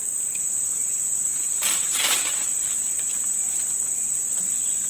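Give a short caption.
Steady, high-pitched drone of insects from the waterside vegetation, with a few sharp clicks over it.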